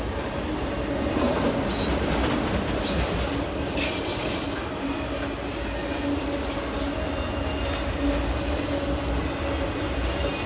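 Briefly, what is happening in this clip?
Freight train autorack cars rolling past at a grade crossing: a steady, loud rumble of steel wheels on rail with a constant hum.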